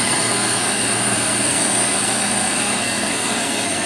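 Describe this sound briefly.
Kitamura Mycenter 1 vertical machining center running.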